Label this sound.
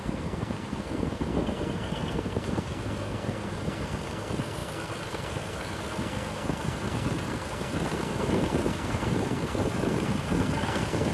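tractor engine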